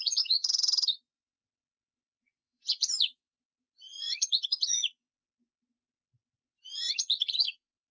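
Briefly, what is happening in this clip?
European goldfinch singing: a long, fast twittering phrase that ends in a buzzy, nasal note.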